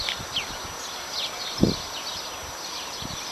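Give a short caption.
Footsteps on a concrete railway platform.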